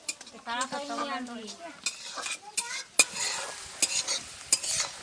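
Metal spatula stirring sliced onions in a metal kadai: scraping and clinking against the pan over a sizzle of frying, with the loudest clank about three seconds in. A voice speaks briefly around the first second.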